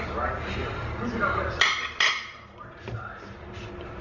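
Two sharp clicks about half a second apart: a metal spoon knocking against a refrigerated cinnamon-roll dough tube as it is worked at to open it.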